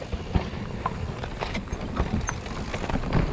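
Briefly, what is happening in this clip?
Electric mountain bike being ridden over a stony trail, with tyres crunching on loose rock and the bike rattling.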